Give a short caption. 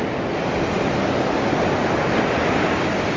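Ocean surf: a steady wash of breaking waves.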